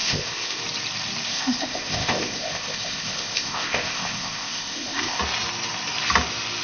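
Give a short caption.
Black cod (sablefish) frying in a pan, sizzling steadily as the oily fish renders its fat, with a few sharp clicks from a utensil.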